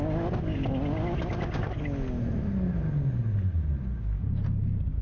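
1995 Toyota Supra's 2JZ straight-six revving hard with the revs wavering during a burnout, then dropping off about two seconds in and settling to a low, steady rumble.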